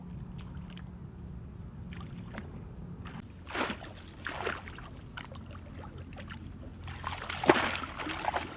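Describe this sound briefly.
Barefoot wading through shallow muddy water.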